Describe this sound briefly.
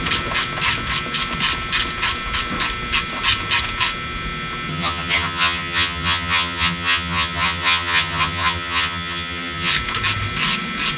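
Ratchet wrench clicking faintly in quick runs of clicks with short pauses, as bolts on a diesel engine's valvetrain are turned.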